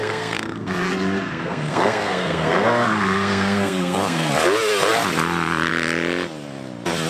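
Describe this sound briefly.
Motocross dirt bike engine revving hard as it is ridden round a track, its pitch climbing and dropping again and again with throttle and gear changes. The sound breaks off abruptly a few times.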